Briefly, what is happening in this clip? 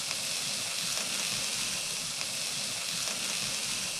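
Ground beef patties frying in oil in a lidded frying pan over low heat, giving a steady sizzle that slowly eases off.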